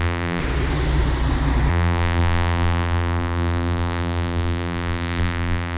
Van Stolkpark en Scheveningse Bosjes, Scheveningen, Nederland - "Ver-Hüell bank"
I was standing in front of the "Ver-Hüell bank" in my lunchbreak and recorded the distant traffic and birds.
Scheveningen, The Netherlands, 12 June 2012